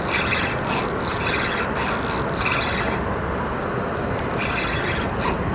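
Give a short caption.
Fishing reel being wound in short, uneven spurts of clicking after the cast, over steady background noise.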